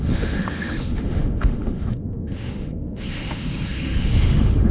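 Fishing reel's drag ratcheting as a hooked fish, which the angler takes for a Spanish mackerel, pulls line from the spool.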